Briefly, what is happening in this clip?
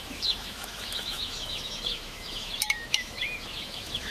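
Many small birds chirping and twittering continuously outdoors, with scattered light clicks.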